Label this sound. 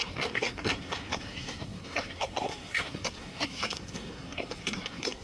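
calf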